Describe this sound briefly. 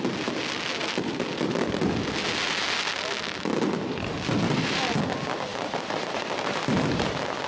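Fireworks display.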